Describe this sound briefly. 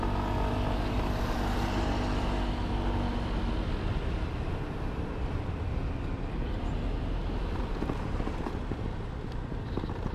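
Honda SH150i scooter's small single-cylinder engine running through city traffic, with road and wind noise.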